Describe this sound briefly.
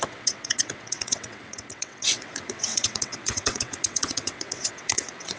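Typing on a computer keyboard.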